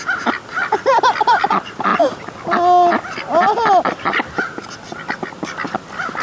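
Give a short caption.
Domestic ducks quacking.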